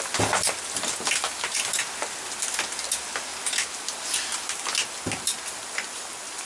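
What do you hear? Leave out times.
Scattered small clicks and light knocks of metal parts being handled.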